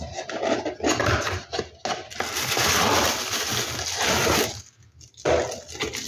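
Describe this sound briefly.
A cardboard toy box being handled and opened with a few knocks and taps.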